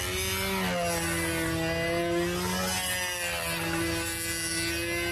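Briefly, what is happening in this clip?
Control-line stunt model's PA65 two-stroke glow engine running steadily at flying speed, a continuous buzzing whine.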